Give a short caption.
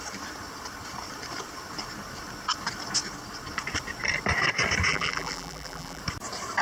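Fingers pressing and rubbing glued letters onto a painted plywood sign.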